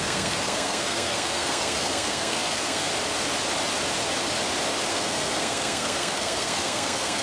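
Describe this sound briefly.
Waterfall water falling and rushing, a steady, dense noise.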